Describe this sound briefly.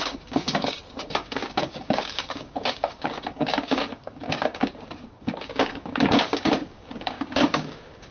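A dog chewing and crushing an empty plastic PET bottle: irregular bouts of crackling and crunching plastic, with short pauses between them.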